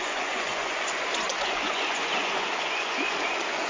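Steady rush of stream water flowing over riffles.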